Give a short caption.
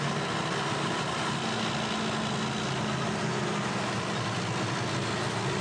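Several heavy diesel engines of classic earthmoving machines working at once.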